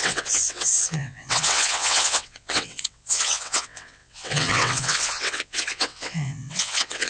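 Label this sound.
candy wrappers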